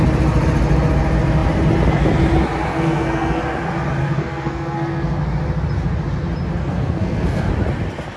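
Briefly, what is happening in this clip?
Diesel-electric freight locomotives passing close by, their engines running with a deep drone and a steady hum.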